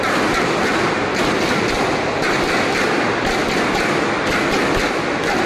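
Badminton rally: racket strikes on the shuttlecock about once a second, over a steady loud din of spectators in the hall.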